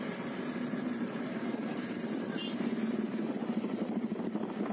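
Small motorcycle engine running steadily with a fast pulsing note, amid busy street traffic.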